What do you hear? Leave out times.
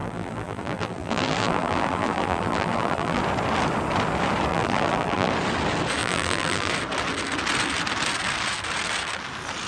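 Wind rushing over the microphone.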